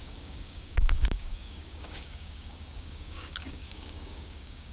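A single sharp thump about half a second in, with a short decaying rumble, over a quiet outdoor background; a faint click comes later.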